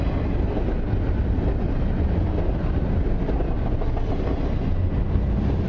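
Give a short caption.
Double-stack intermodal freight train's container well cars rolling past: a steady, loud rumble and clatter of steel wheels on the rails.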